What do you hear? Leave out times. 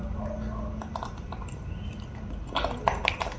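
Baby macaque chewing and biting cherry tomatoes.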